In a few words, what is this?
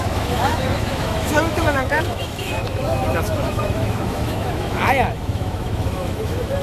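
vehicle horn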